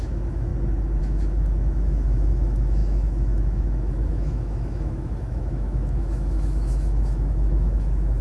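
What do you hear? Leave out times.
Stadler ЭШ2 (KISS) double-decker electric train running, heard from inside the carriage as a steady low rumble.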